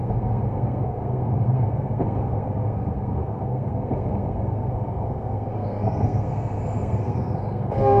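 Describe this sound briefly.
LDE2100 (060-DA) diesel-electric locomotive heard from inside its cab: the Sulzer diesel engine running steadily with a rumble of wheels on the rails.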